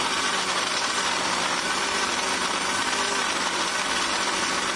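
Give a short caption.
Electric kitchen mixer grinder spinning up and running steadily at high speed, its blades churning fresh coconut pieces with water into coconut milk.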